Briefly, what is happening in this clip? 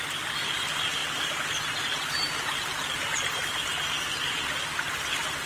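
Steady, even rushing noise like flowing water, with a faint low hum underneath.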